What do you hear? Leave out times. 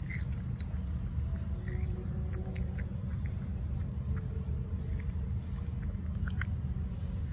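Steady high-pitched insect drone with a low rumble underneath and scattered faint clicks and chirps.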